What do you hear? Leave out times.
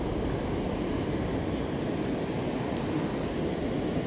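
River water rushing over shallow rocky rapids, a steady rush of noise with no breaks.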